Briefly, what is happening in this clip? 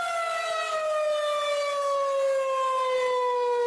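Federal Signal 2001-130AC single-tone rotating siren sounding a loud, steady tone at full speed as its horn turns.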